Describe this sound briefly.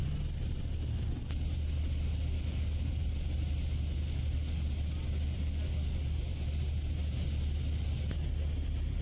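Steady low rumble of a moving sleeper bus heard from inside the cabin: engine and road noise.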